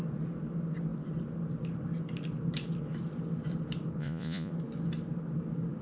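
Irregular light clicks and ticks of a GEPRC CineLog 35 FPV drone's plastic frame and small parts being worked by hand, most of them in the middle of the stretch, over a steady low hum.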